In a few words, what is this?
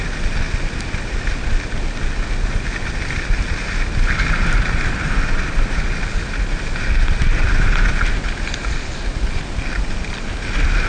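skis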